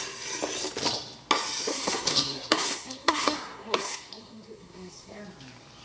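A chef's knife scraping chopped sweet onions off a wooden cutting board into a stainless steel mixing bowl. There are several sharp knocks and clatters of the blade and board as the pieces drop into the bowl.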